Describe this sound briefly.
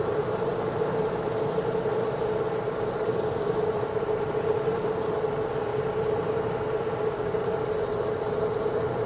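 Pressure washer running a rotary surface cleaner over stamped concrete: a steady, unbroken hum with a high hiss of spraying water as it strips organic growth from the deck.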